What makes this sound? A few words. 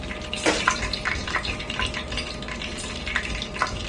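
frying oil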